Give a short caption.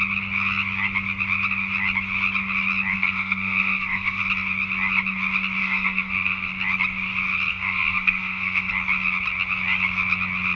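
A dense night chorus of Pacific tree frogs (Pacific chorus frogs), many calling at once in a continuous overlapping croaking, with a steady low hum underneath.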